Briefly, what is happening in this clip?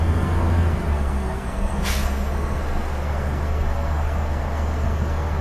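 Scania L94IB bus engine heard from inside the cabin, running under load as the bus drives along.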